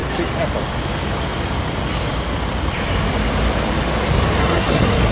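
Street traffic and a bus engine running, heard from the open deck of a moving sightseeing bus, getting a little louder toward the end.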